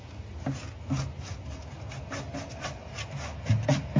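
A hand stirring and rubbing damp mammoth clover seed in a plastic bucket: faint, irregular scraping and rubbing against the plastic. The seed is too wet and clumps together.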